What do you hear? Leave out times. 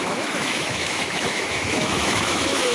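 Sea waves washing against shore rocks, with wind buffeting the microphone.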